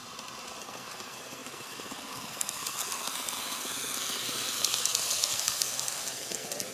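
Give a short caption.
An N-gauge KATO D51 498 steam locomotive model running round the track: the whirring hiss of its small motor and wheels on the rails.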